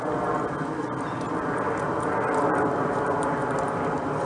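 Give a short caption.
Gray squirrel cracking and chewing seeds at a platform feeder: faint, crisp clicks scattered over a steady low rumble that is the loudest sound throughout.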